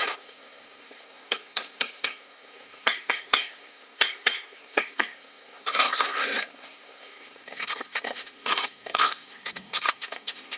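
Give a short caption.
A hand tool scraping and clinking on a hard surface in irregular runs of short strokes.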